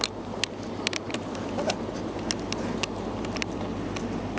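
Steady low hum of a train's engine, broken by irregular sharp clicks and knocks.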